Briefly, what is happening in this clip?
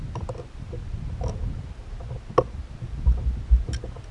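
Water slapping against a plastic fishing kayak's hull with a steady low wind rumble on the microphone, over small clicks and knocks from fishing line and gear being handled.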